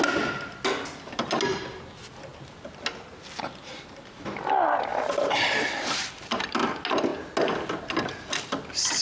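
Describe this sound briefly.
Irregular metallic clinks and knocks of hand tools against the engine of a VAZ-2110 (Lada 110). A screwdriver is wedged in the flywheel teeth to lock it while the crankshaft pulley bolt is knocked loose with a drift.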